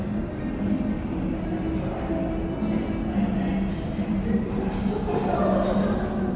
neoscenes: 1 Martin Place, guitarist